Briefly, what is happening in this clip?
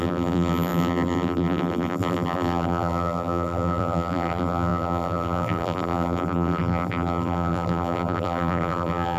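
A moving road vehicle on a rough road.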